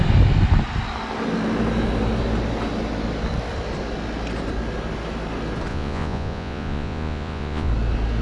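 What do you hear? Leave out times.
Carrier heat pump outdoor unit running steadily in heat mode, a fan and compressor hum.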